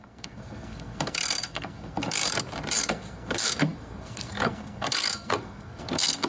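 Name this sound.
ratchet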